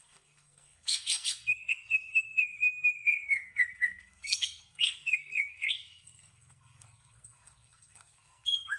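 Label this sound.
leafbird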